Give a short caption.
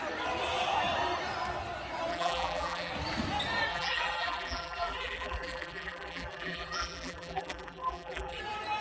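A basketball being dribbled on a hardwood gym floor, with repeated bounces under continuous crowd chatter.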